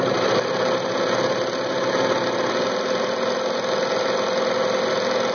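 Bernina Record 830 electric sewing machine running at high speed, sewing one of its built-in decorative stitch patterns through fabric. A steady motor hum comes with fast, even needle clatter.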